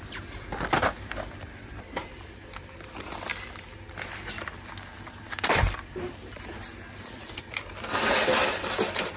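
Groceries being handled in a plastic shopping basket: a sharp knock about half a second in and a louder one about five and a half seconds in, then a stretch of rustling near the end.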